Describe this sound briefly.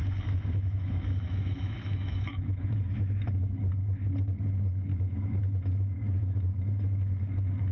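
Steady, muffled low rumble of a bicycle rolling over wet city pavement, picked up through a GoPro camera mounted on the seat post: tyre noise and road vibration carried through the frame.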